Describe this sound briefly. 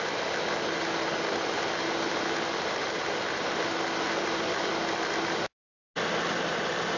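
Bosch 450 W stand mixer running steadily at speed, its beaters whisking eggs and sugar into a foam in a plastic bowl.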